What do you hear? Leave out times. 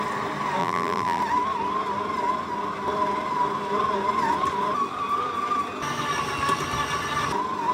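Electric stand mixer motor running steadily with a whine as its dough hook kneads dough in a stainless steel bowl.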